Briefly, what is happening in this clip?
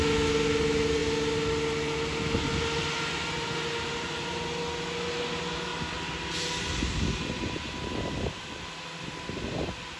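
East Midlands Railway Class 170 Turbostar diesel multiple unit pulling out of the station.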